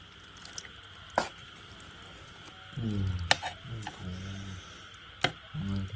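Wet squishing and scattered clicks as chopsticks stir and lift marinated frog pieces in a metal pot. A low voice-like murmur comes in about halfway through and again near the end, louder than the stirring.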